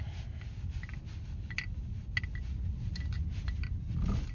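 Steady low rumble of a car's engine and tyres heard inside the cabin as it rolls slowly, with a few light clicks and rattles.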